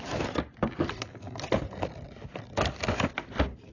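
Pokémon trading card collection box being opened by hand: cardboard and a clear plastic insert tray crinkling and clicking in irregular clusters of sharp taps.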